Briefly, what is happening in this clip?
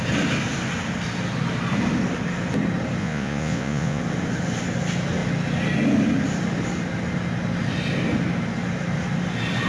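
A steady low mechanical hum in the enclosure.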